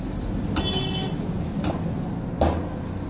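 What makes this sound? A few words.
wok and spatula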